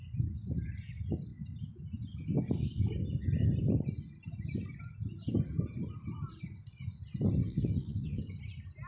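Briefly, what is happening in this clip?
Outdoor ambience: a steady high insect trill with scattered bird chirps.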